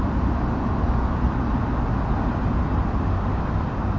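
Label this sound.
ambient noise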